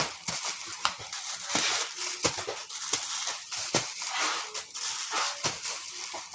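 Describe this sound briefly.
Clear plastic bag crinkling and rustling in dense, irregular crackles as clothes are handled and stuffed into it.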